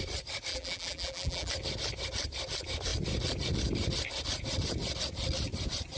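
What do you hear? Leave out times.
Small hand saw cutting back and forth through a dry tree branch in quick, steady strokes.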